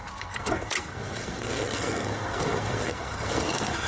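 Two sharp clicks close together just under a second in, the second one louder, over a steady low hum.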